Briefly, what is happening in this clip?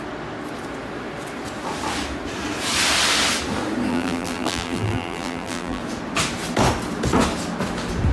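Handling noise of a camera being picked up and carried through a workshop.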